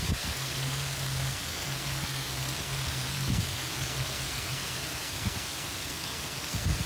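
Freezing rain falling steadily on shrubs, brickwork and a concrete walkway: an even, unbroken hiss.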